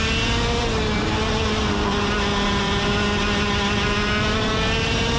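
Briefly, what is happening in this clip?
IAME KA100 Junior kart engine, a 100cc air-cooled two-stroke single, running at race pace heard on board.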